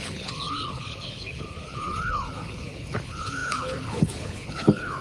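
A bird calling over and over, about once a second; each call is a whistled note that rises and then drops sharply. Two short knocks stand out a little past the middle.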